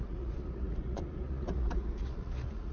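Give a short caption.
Ram pickup truck heard from inside the cab while driving slowly.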